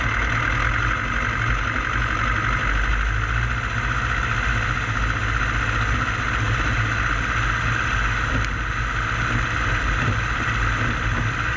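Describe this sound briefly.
Pou-du-Ciel (Flying Flea) light aircraft's engine and propeller running steadily at an even pitch, picked up by a camera mounted on the aircraft's nose.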